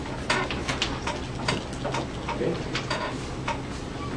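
Light, sharp clicks and taps at an uneven pace of about two to three a second, over a steady low room hum.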